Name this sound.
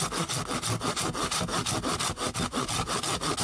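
hand saw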